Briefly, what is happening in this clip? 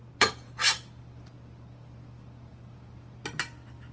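Large metal spatula clacking against square ceramic plates as grilled fish fillets are lifted and set down.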